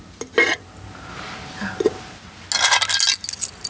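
A glass lid clinks against its decorative dish about half a second in, then a small bunch of metal keys jingles briefly near the end as they are picked up.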